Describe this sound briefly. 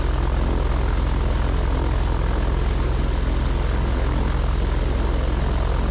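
Piper Pawnee tow plane's piston engine and propeller running steadily while taxiing after landing.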